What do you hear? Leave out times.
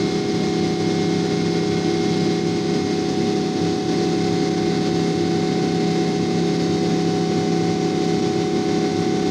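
Cabin noise inside a Boeing 777 climbing after takeoff: the jet engines and the airflow past the fuselage make a steady, unchanging rush, with a low hum and a few steady whining tones over it.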